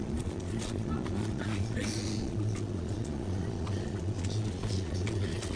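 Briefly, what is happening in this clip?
Light footsteps and the scattered ticks of a small dog's claws on concrete, over a steady low hum.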